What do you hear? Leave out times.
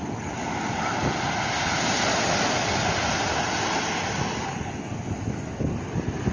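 Surf on a sandy beach: small waves breaking and washing up the sand.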